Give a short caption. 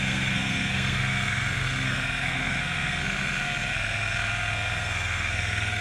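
Pressure washer running steadily while its lance sprays a jet of water onto stone patio slabs, a constant motor drone under a steady hiss.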